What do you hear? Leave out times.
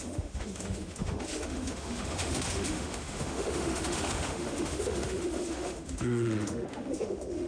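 Domestic pigeons cooing.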